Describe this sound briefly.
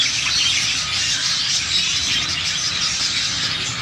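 A flock of budgerigars chattering and chirping all at once, a dense, unbroken mass of high calls.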